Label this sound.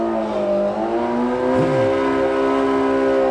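motorcycle engine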